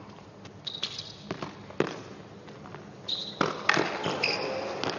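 Tennis serve and baseline rally on a hard court: a string of sharp racket strikes on the ball, with ball bounces between them.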